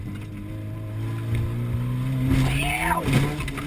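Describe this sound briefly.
Car engine heard from inside the cabin, revving up and easing off as the car is driven hard on a dirt track.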